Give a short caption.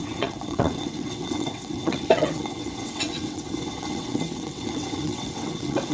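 Hand-turned rotary stone quern grinding grain: a steady, gritty rumble of the upper stone rubbing round on the lower one, with occasional small knocks.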